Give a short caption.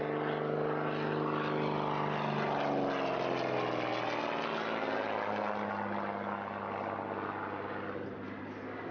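Propeller and Lycoming flat-six piston engine of a SAAB Safir 91B trainer droning in flight.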